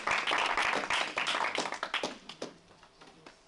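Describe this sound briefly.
A small audience applauding, many hands clapping densely.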